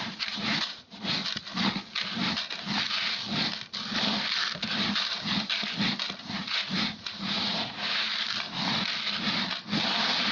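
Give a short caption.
Dry grain rustling and hissing as a hand scoops and stirs pigeon feed, a barley, maize and pea mix, in a bucket, in repeated rhythmic strokes.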